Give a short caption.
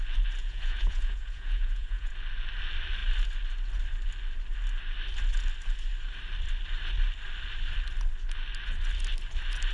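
Downhill mountain bike racing down a dirt forest trail, heard from a helmet camera: a steady rush of wind on the microphone and tyres on the dirt, with a few sharp knocks from the bike over bumps.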